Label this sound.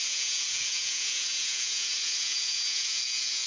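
angle grinder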